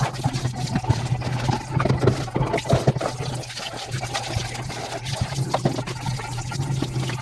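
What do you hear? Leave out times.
Tap water running into a stainless steel sink while dishes are rinsed by hand, with frequent clinks of a metal bowl, a cup and spoons against the sink and each other. A steady low hum runs underneath.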